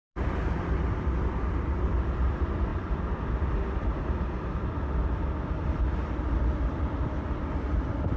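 Steady road and wind noise of a car driving at highway speed, heard from inside the car; it starts abruptly about half a second in after silence.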